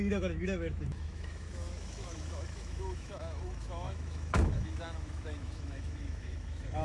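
Steady low rumble of a car moving slowly, heard from inside the cabin, with one sharp knock about four seconds in.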